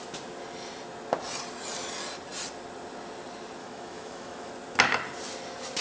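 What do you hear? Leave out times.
Chalk scratching and tapping on a blackboard as words are written, in a series of short, separate strokes.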